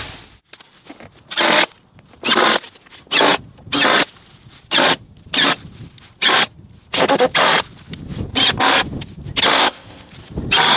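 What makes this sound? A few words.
impact driver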